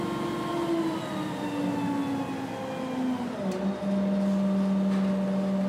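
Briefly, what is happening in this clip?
Boat-lift or boat machinery.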